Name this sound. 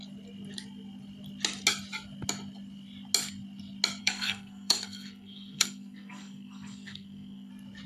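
fork on plate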